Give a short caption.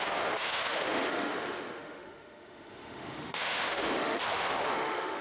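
9mm pistol fired repeatedly.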